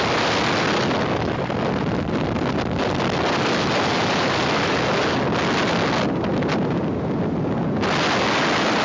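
Wind rushing over the microphone of a phone carried on a moving motorcycle: a loud, steady rush that drowns out everything else.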